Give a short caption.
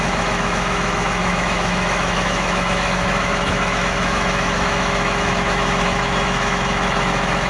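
John Deere 8295RT tracked tractor's six-cylinder diesel engine running steadily at low revs as the tractor moves slowly on its rubber tracks.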